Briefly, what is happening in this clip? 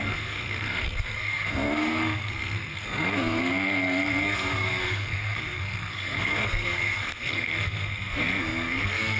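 Motocross bike engine heard from onboard, revving up and falling back again and again as the rider accelerates, shifts and rolls off for turns, over a steady rush of wind.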